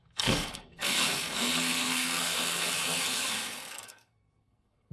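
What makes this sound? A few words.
power ratchet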